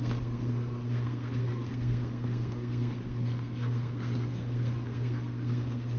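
A steady low hum, with faint, short scratches of a fine watercolor brush working on paper.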